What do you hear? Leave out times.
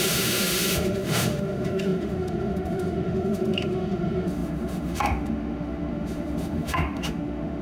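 Tap water running into a plastic salad spinner as hands wash shredded cabbage. In between, a chef's knife slices a tomato on a wooden end-grain chopping board.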